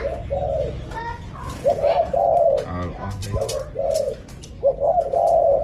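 Spotted dove cooing: low, soft coo phrases repeated about every second and a half.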